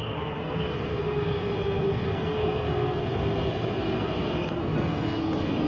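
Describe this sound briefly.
An 81-71M metro train pulling into the station: a motor whine that falls steadily in pitch as the train slows, with a high steady whistle above it, getting louder as it comes closer.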